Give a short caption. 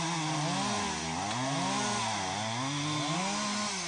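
Two two-stroke chainsaws running at the same time and cutting through felled tree trunks. Their engine notes repeatedly rise to full revs and sag as the chains bite into the wood, overlapping throughout.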